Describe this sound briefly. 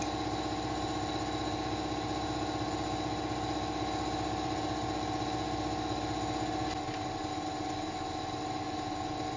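A steady machine hum with several fixed tones.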